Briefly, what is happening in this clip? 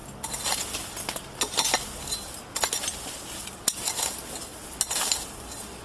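Shovel digging into rubble-strewn soil.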